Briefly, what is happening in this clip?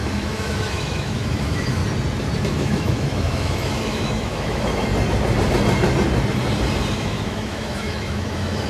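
Double-stack container cars of a freight train rolling past close by.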